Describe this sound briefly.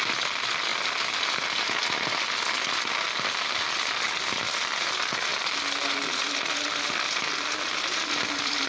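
Heavy rain falling steadily, with close, sharp drop hits on the awning overhead.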